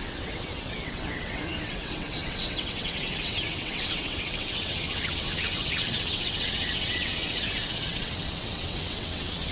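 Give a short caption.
Summer countryside soundscape.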